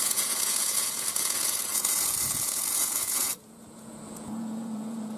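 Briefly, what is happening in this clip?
Welding arc crackling and hissing as a bead is laid on steel.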